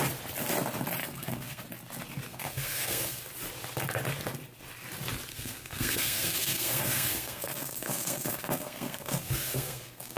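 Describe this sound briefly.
Hand crumbling and squeezing chunks of a crisp dried slab of baking soda, lemon Comet cleanser and chalk: soft crunching and crackling as the slab breaks and powder sifts down. It comes in irregular bursts, with a few sharper crunches.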